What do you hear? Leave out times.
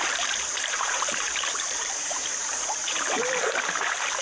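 Hands splashing and scooping water in a shallow stream, in several spells of splashing with quieter trickling between them.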